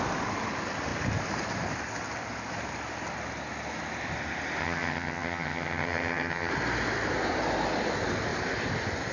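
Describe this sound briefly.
A river in spate, its floodwater rushing fast in a steady, continuous noise of water, with wind buffeting the microphone.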